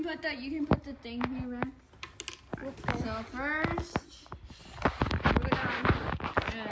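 A person's voice without clear words, in short murmured stretches, over scattered knocks and clicks from handling. In the last few seconds the handling grows into a denser run of rustling and clatter.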